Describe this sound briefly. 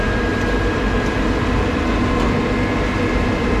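Crane truck's diesel engine running steadily at a constant speed during a lift, with a steady high whine over the low rumble.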